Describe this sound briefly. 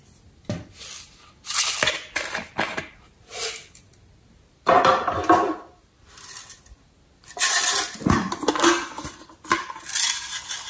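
Small plastic toy containers clicking and snapping open, and glitter and sprinkles shaken out of them into a glass dish: irregular clicks, rattles and rustles with short pauses between.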